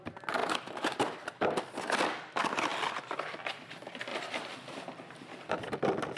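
Clear plastic shrink wrap crackling and crinkling as it is handled and pulled from sealed trading-card hobby boxes, mixed with the scrape and knock of cardboard boxes being moved on the table.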